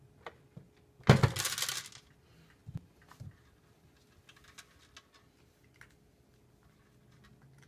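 Cat knocking at a plastic automatic feeder. About a second in there is a thump and a clatter of about a second as loose dry kibble is knocked down into the tray. A couple of knocks follow, then light scattered clicks as the cat eats from the tray.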